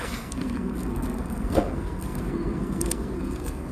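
Serrated table knife spreading soft cream cheese onto toast: a few faint scrapes and clicks over a steady low background rumble.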